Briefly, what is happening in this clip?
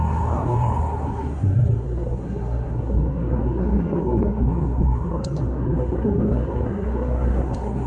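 Motorcycle engine running steadily while riding, with wind rush on the microphone.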